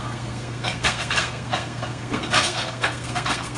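Plates and metal utensils clattering as pasta is plated: irregular clinks and knocks of tongs and spoons on ceramic plates and pans, bunching into busier clatters about half a second in and again about two seconds in, over a steady low hum.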